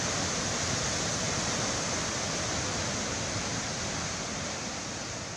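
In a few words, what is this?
waterfall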